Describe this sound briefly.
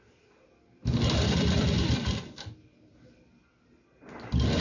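Seiko sewing machine stitching through suit fabric in three runs.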